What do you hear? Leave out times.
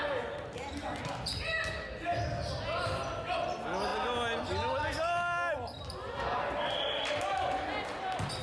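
Volleyball rally in a gym: sharp knocks of the ball being hit and landing, squeaks and shouts from the players, echoing around the hall.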